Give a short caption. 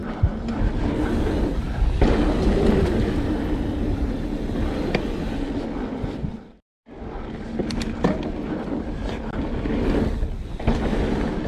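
Mountain bike ridden on a dirt singletrack trail: tyres rolling over packed dirt, with rattles and knocks from the bike over bumps.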